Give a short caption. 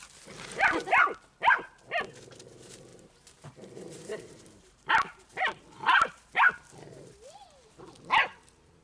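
Puppies yapping in play.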